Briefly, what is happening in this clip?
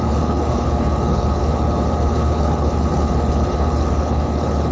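Outdoor condensing unit of a 2013 Carrier Sentry central air conditioner running steadily: a deep, even hum with a few steady higher tones over a rushing fan noise.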